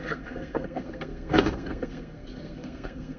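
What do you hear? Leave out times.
Light clicks and knocks of parts being handled in a car door.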